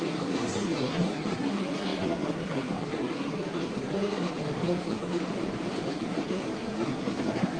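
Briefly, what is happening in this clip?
R32 subway car running steadily on elevated track, heard from inside the car: a constant rumble of wheels on the rails with a few faint ticks.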